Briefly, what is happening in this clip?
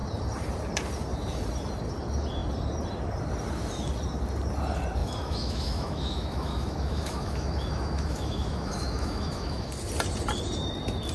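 Ferro rod scraped with a striker to throw sparks onto tinder.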